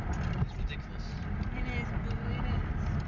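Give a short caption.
Steady low rumble of road and engine noise heard from inside a moving car's cabin.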